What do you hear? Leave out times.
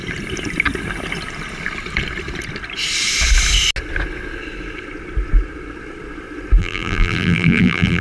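Scuba diver breathing through a regulator underwater.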